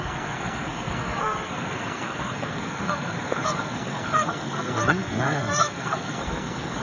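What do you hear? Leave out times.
Canada geese honking: a few scattered single calls.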